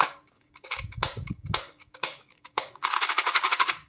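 Plastic candy wrapper crinkling and crackling as it is handled and opened: a string of sharp snaps, then a dense run of crackling about three seconds in.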